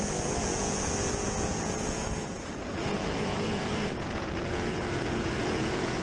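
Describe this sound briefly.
A 604 crate-engine dirt late model's small-block V8 racing at speed, heard from inside the car. The engine note climbs and falls again and again as the driver gets on and off the throttle.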